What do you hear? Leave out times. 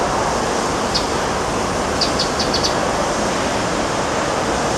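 Steady rushing noise of the sea, with short high bird chirps in quick runs of two to four scattered throughout.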